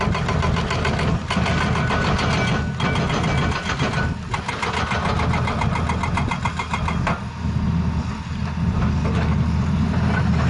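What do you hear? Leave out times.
Tata Hitachi Zaxis excavator's diesel engine running steadily while its hydraulic breaker hammers rock in spells of rapid, evenly spaced blows.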